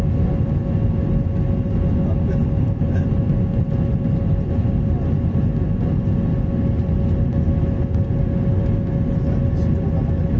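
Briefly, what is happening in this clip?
Airbus A321 jet engines and airflow heard inside the cabin during the climb after take-off: a loud, steady low rumble.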